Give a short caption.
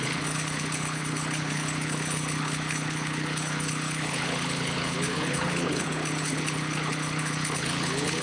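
Simpson gas pressure washer's engine being started: a few short strokes.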